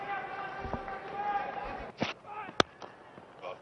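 Stadium crowd murmur, then a single sharp crack of a cricket bat striking the ball about three-quarters of the way through.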